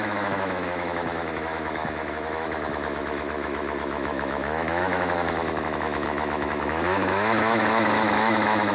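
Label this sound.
chainsaw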